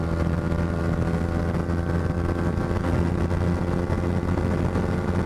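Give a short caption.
Yamaha R15's single-cylinder engine running hard at high, steady revs on the highway, with wind and road rush.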